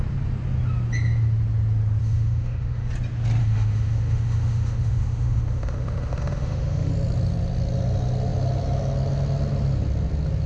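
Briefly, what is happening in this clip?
Motorcycle riding through traffic: a continuous low rumble of engine and wind on the microphone, with the pitch of the engine bands shifting as the speed changes.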